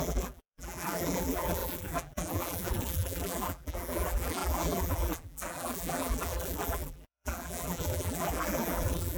Sound effects > Objects / House appliances
Pencil scribble aggressively
Pencil scribbles/draws/writes/strokes aggressively.
write, draw